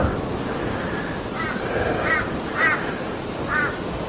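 A bird calling faintly in four short calls spread across a few seconds, over a steady outdoor background.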